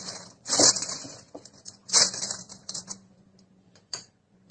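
A metal spoon scooping whipped cream from a glass bowl into a plastic piping bag: a few short scrapes and taps of the spoon, with rustling of the plastic bag.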